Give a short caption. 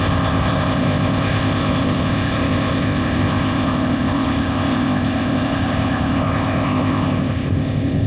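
Self-propelled forage harvester chopping wholecrop rye, with a tractor and trailer running alongside: a loud, steady machine drone with a pulsing hum underneath.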